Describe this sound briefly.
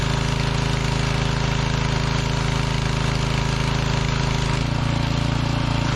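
Gas-engine pressure washer running steadily at close range while its wand sprays water, the engine's even hum over a hiss of spray.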